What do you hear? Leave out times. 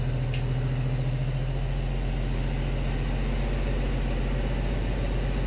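Peterbilt semi-truck's diesel engine running steadily as the truck creeps along at low speed.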